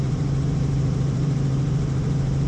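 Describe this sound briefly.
Tour helicopter running at a steady, unchanging drone, dominated by a strong low hum with fainter steady tones above it.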